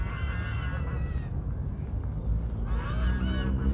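Waterfowl on a lake calling in two bouts, one in the first second and a half and another near the end, over a steady low rumble.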